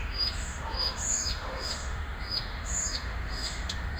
path of seasons, forest, piramida - hightone bird